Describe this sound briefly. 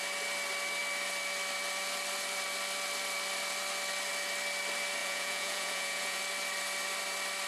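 Electric blender running steadily at one speed, puréeing tomatillos, serrano peppers, cilantro, onion and garlic into a green salsa: a loud, even motor hum with a high whine.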